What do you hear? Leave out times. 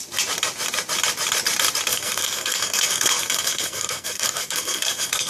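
Block of parmesan grated by hand on a metal box grater: fast, continuous scraping strokes of cheese on the grater's blades.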